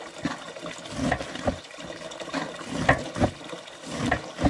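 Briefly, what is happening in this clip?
Water running steadily from a pipe into a metal basin, with the irregular chopping knocks of a large knife cutting green onions on an aluminium tray.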